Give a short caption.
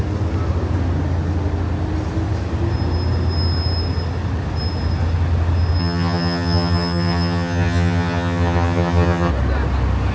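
Busy city-street traffic with buses close by.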